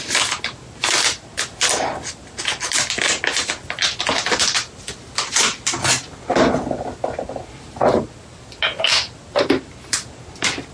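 Irregular light clicks, taps and scrapes from a small plastic makeup container and applicator brush being handled.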